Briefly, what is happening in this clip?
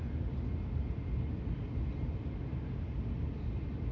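Steady low rumble and rush of a Shinkansen high-speed train running at about 265 km/h, heard from inside the carriage.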